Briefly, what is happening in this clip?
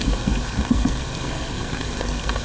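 Cats shifting about, making soft scattered rustles and small clicks.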